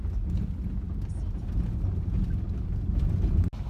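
Steady low rumble of a box truck running, heard from inside the cab. The sound drops out for an instant near the end.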